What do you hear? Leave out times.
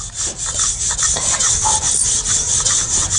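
Wooden rolling pin rolling out a stuffed chana dal paratha on a flour-dusted board: a run of repeated rubbing, scraping strokes as the pin goes back and forth over the dough.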